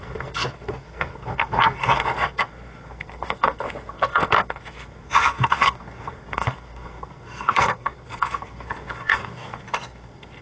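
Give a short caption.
Plastic model kit parts being handled on a desk: irregular scrapes, rubs and light clicks of styrene hull pieces being fitted together.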